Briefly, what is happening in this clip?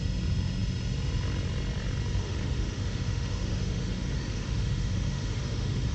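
Radio-controlled model helicopter running with a steady hum and whine at one constant pitch.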